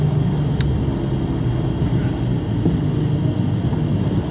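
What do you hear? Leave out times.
Steady low mechanical hum under the hood, with a few light clicks as a test-light probe is worked into the back of a wiring connector.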